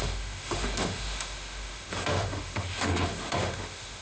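Homemade copper cat flap pushed open and let go, swinging and knocking against its metal frame in a series of irregular knocks as it settles shut, the loudest about three seconds in.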